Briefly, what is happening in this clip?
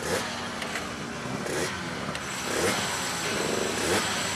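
Two-stroke racing motorcycles, an Aprilia and Yamaha TZs, revved one after another on roller starters, the throttle blipped in quick rising and falling revs. The sound changes abruptly several times as one bike gives way to the next.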